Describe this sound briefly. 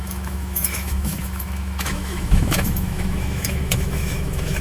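A vehicle engine idles steadily, heard from inside the cab.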